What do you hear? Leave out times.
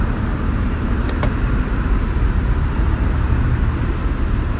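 Steady low rumble of background noise.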